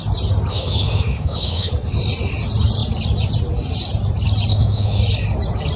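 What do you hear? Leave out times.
Many small birds chirping together, a dense, steady chatter of short high chirps, with a few brief whistled notes now and then over a low steady rumble.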